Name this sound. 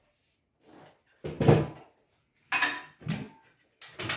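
tool handling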